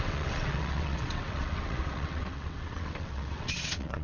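Steady low rumble of traffic-like background noise, with faint clicks of small steel bolts and hand tools being handled on a concrete floor and a brief metallic clatter about three and a half seconds in.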